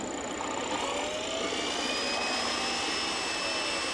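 Lab machine motor switched on with a click, spinning up in a rising whine over about two seconds, then running at a steady high pitch.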